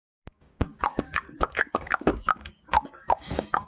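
A rapid series of short pops or clicks, about four or five a second, each a little different in pitch, starting just under a second in.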